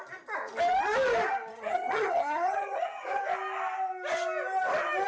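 Dogs howling and yowling in long, overlapping calls that bend up and down in pitch, cutting off suddenly near the end.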